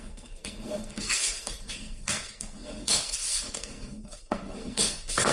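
Bone folder scoring and creasing the folds of a cardstock envelope: a run of dry scraping strokes across the paper, with sharper ones starting about three and five seconds in.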